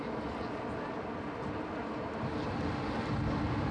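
Outdoor street ambience: a steady rumble of vehicle traffic that grows a little louder toward the end.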